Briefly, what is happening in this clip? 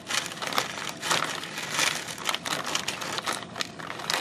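Clear plastic bag crinkling as hands press and rub it down over sand and shells inside, with the sand shifting against the plastic.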